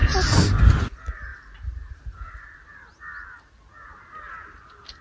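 Loud noise in the first second cuts off suddenly, followed by faint crows cawing several times.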